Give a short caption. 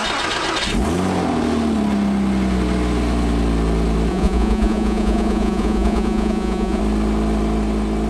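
Porsche 987 Boxster's flat-six cold-started: a short spell of cranking on the starter.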